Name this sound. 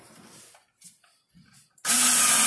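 cordless drill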